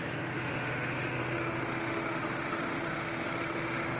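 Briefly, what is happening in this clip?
2005 Shire 320 compact tractor's engine idling steadily with an even hum.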